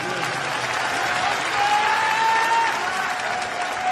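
Large arena crowd applauding steadily.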